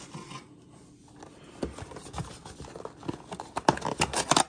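Hands handling a small cardboard trading-card box: quiet at first, then from about two seconds in a run of taps, clicks and scrapes of cardboard against fingers and table, loudest near the end.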